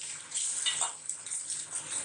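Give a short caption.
Steel spatula scraping and knocking against a stainless-steel pan in quick, irregular strokes, stirring frying onions, garlic and thuthuvalai leaves.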